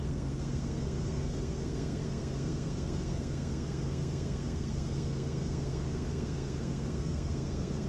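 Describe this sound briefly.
Helicopter in flight heard from inside the cabin: steady engine and rotor drone with a strong low hum, unchanging throughout.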